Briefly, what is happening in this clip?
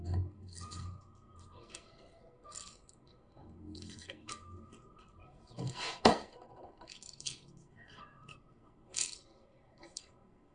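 Plastic supplement tubs and bottles being handled and set down on a wooden desk: scattered clicks and knocks.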